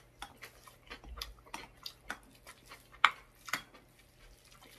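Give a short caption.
Close-miked chewing of a big mouthful of bean-sprout rice with shredded radish salad.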